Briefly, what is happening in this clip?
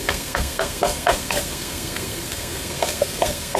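Paintbrush stroking and blending acrylic paint on a wooden board, a short dry tick with each quick stroke.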